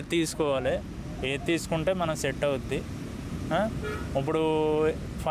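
Speech: a man talking.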